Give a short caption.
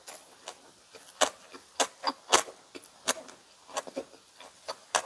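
Close-miked eating of kimchi and bossam.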